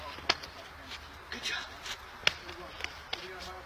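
A handful of sharp slaps and knocks from a staged hand-to-hand fight, hands and feet striking arms and clothing, the loudest about two and a half seconds in, with faint voices between them.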